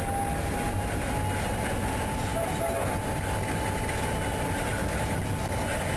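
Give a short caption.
Passenger train rolling steadily on the track, heard from on board.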